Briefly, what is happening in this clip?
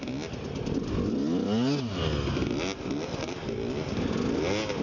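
A KTM 125 SX two-stroke single-cylinder dirt bike engine under the rider's throttle, its revs rising and falling over and over in quick blips while riding slowly over rough ground.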